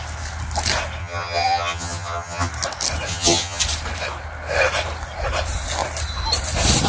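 A short-handled digging tool scrapes and chops at dry soil in irregular strokes, while a dog whimpers now and then in brief thin whines.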